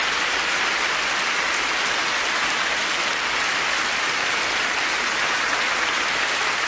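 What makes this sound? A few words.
applause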